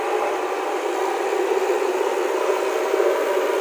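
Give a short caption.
JCB 3DX backhoe loader's diesel engine running as the machine moves, heard as a thin, steady whir with no bass.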